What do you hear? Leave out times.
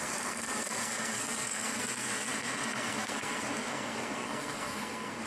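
Model train running on its track.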